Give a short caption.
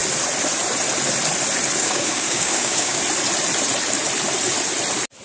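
Water gushing steadily from the open end of a black pipe onto rocks, as the newly opened ram-pump supply line is flushed to bleed out air and cloudy, silty water.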